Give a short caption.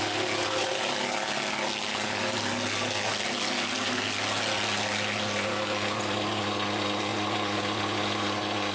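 Handheld pulse-jet thermal fogging machine running and blowing out thick fog, with a steady, loud buzzing drone that holds one pitch throughout.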